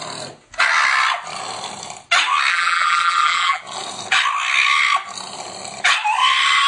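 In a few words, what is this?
dog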